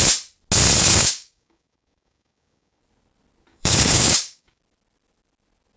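Three short bursts of harsh electrical sparking noise from a spark gap on a home-wound high-voltage coil, each about half a second long, starting abruptly and dying away quickly: two in the first second and one about four seconds in.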